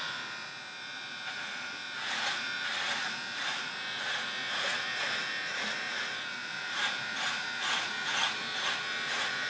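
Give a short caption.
Electric shaver buzzing steadily as it is worked through a thick beard, with irregular crackles as it cuts the hair.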